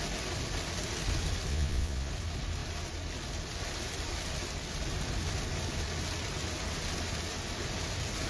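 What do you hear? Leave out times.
Heavy rain drumming on a car's roof and windshield, heard from inside the cabin as a dense, steady hiss over a deep rumble of the moving car.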